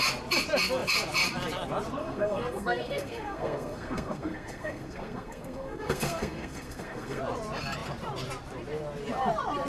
sensouji temple, asakusa, tokyo - wooden sticks oracle